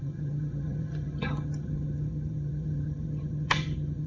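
A single sharp click about three and a half seconds in, the loudest sound, as a small leather card wallet is handled and closed. Under it runs a steady low mechanical hum.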